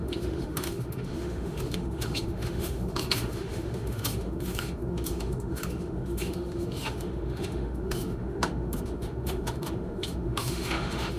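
A spoon stirring raw rice, water, diced bacon and vegetables in an electric rice cooker's inner pot: soft wet scraping and scattered small clicks at irregular intervals, over a steady low hum.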